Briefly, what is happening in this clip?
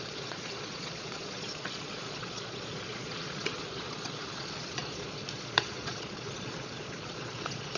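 Whiteleg shrimp frying in hot cooking oil with garlic: a steady sizzle with scattered small pops and crackles.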